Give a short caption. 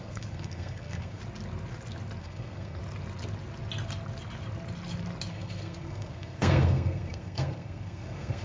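White wine poured from a glass bottle into a pan of simmering sauce, over a steady low bubbling.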